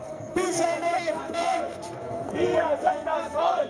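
Crowd of demonstrators shouting together, many voices overlapping, as a chant gets going and swells toward the end.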